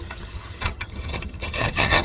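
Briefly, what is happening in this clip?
Hand file rasping across the teeth of a chainsaw chain on a milling bar, sharpening the chain.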